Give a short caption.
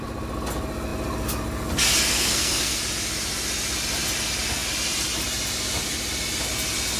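Polyurea spray gun hissing loudly as it sprays coating onto a wooden boat hull, over the steady hum of a running machine.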